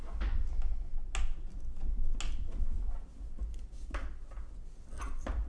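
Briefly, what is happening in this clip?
Sleeved power-supply cables being handled and routed: rustling with several sharp clicks and knocks of plastic connectors, over a low rumble of handling noise as the hands and cables brush the microphone's furry windscreen.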